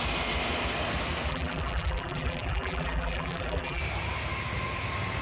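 Mercedes CL600 twin-turbo V12 running at idle while its Active Body Control hydraulic pump cycles the suspension through a rodeo test that bleeds air from the system: a steady low rumble. The pump noise has died down, which the owner takes to mean most of the trapped air must be out.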